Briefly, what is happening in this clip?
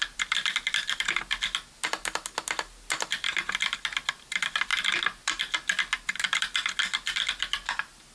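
Continuous typing on a KBDfans Tofu60 aluminum-case 60% keyboard with stock Gateron Red linear switches, GMK keycaps and lubed, clipped screw-in stabilizers.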